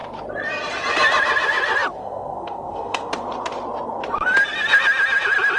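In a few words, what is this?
horse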